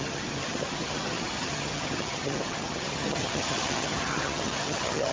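Ocean waves breaking and washing in the surf, a steady rushing noise with wind buffeting the microphone. A brief knock stands out just past the middle.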